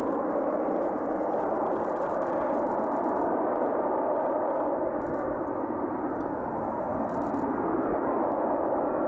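A Lockheed Martin F-35B hovering in short-takeoff/vertical-landing mode. Its F135 jet engine and shaft-driven lift fan give a loud, steady, droning jet noise with a dull, muffled top.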